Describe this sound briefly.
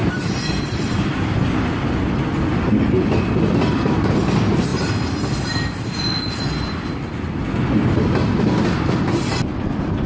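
Loaded freight tank cars rolling past close by: a steady rumble of steel wheels on rail with clacking over the trackwork.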